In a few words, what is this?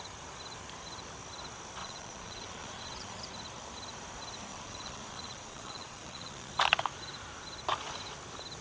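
insects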